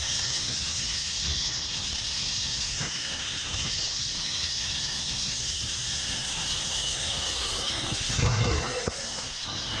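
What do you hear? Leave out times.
Zipline trolley pulley rolling along a steel cable, a steady whirring rush mixed with wind on the microphone. A faint whine rises in pitch as the rider picks up speed.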